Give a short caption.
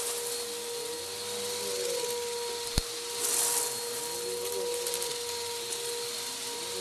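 Bissell Helix Turbo upright vacuum running with a steady motor whine, sucking up crunchy debris that crackles and rattles through it in repeated surges.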